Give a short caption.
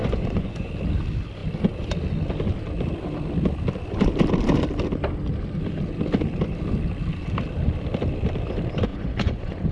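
Polygon Bend R2 gravel bike ridden over a bumpy dirt path: a continuous rumble of tyres and wind on the camera microphone, with frequent clicks and rattles from the bike. Several louder rattling jolts come as it hits bumps.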